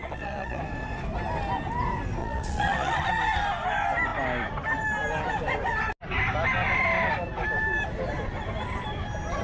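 Many roosters crowing at once, their calls overlapping one another, with a momentary dropout about two-thirds of the way through.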